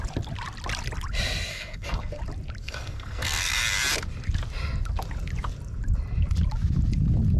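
Water and wind around a fishing kayak at sea: two short splashy hisses about one and a half and three and a half seconds in, over a steady low rumble of wind on the microphone that grows louder near the end.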